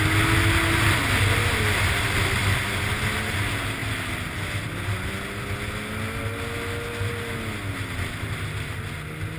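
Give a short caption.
Snowmobile engine revving up and down again and again as the throttle is opened and eased.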